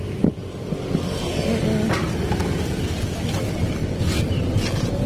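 Steady traffic hum and rumble of a busy street market, with a sharp click about half a second in and a few short plastic-bag rustles in the second half.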